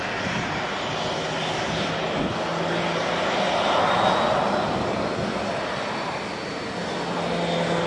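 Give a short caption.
Boeing 747-400F's four turbofan engines at takeoff thrust during the takeoff roll, heard from a distance as a steady jet roar that swells and fades slightly.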